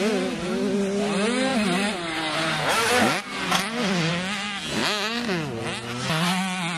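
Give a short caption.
Motocross dirt bike engines revving on a track, their pitch rising and falling again and again with throttle and gear changes, with more than one bike heard at once.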